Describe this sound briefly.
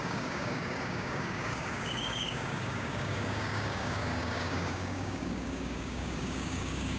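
Road traffic at close range: diesel buses and trucks idling and crawling past, their engines running with a low, steady rumble.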